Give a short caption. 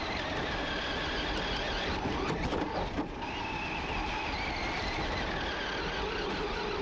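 RC truck driving, heard from a camera mounted on the truck: its motor and drivetrain whine, rising and falling in pitch as it speeds up and slows, over the rattle and rumble of the wheels and chassis on the ground, with a few knocks.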